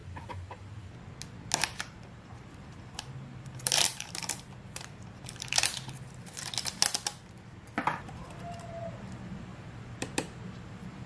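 Short sharp crackles and tearing of plastic as a knife slits the plastic seal around the lid of a plastic yogurt tub and the lid is pulled off, repeated several times, over a faint low steady hum.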